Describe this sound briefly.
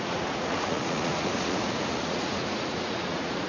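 Ocean surf.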